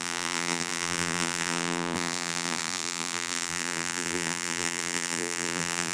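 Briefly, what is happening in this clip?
Rustling handling noise, a steady hiss with a few sharp clicks and knocks.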